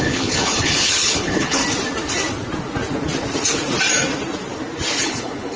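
Plumbing work at a wash basin: a few short scraping, rustling noises as an adjustable wrench and pipe fittings are handled.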